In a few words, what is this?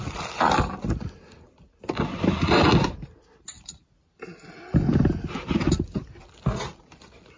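impact driver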